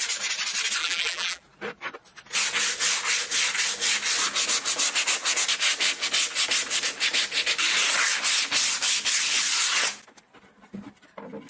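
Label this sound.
hand sanding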